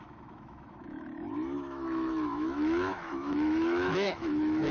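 1987 Yamaha DT200R's two-stroke single-cylinder engine running low, then revving up as the bike pulls away about a second in. The pitch climbs, drops back twice at the upshifts and climbs again, louder than at idle.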